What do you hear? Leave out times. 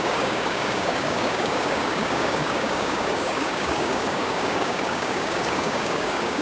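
Running water, a steady rushing flow that jumps abruptly louder or softer several times.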